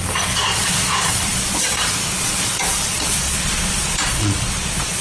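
Steel spoon stirring and scraping masala in a stainless steel frying pan, with a few sharp metal-on-metal clinks over a steady sizzle. The freshly added spice powders are frying in oil that has separated from the onion-tomato base.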